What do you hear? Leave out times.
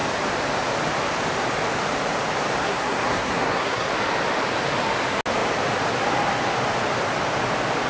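Steady, even rush of running water in a river otter pool.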